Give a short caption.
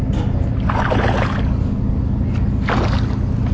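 A watercraft engine running steadily with a low, even hum.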